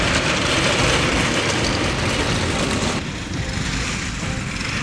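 Homemade tank's engine running as it drives along the road, a loud, even mechanical noise with a strong low end. About three and a half seconds in it drops to a quieter low rumble.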